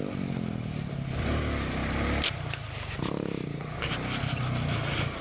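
Single-cylinder mini motorcycle engine revving up and down under hard riding on a bumpy dirt trail, its pitch dropping briefly about two and a half seconds in before climbing again, with rattles and clatter from the bike over the rough ground.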